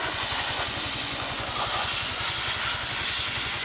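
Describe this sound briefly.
Engine-driven high-pressure washer running, its engine and pump giving a steady rapid low pulsing under the hiss of the water jet spraying caked mud off a truck's underside.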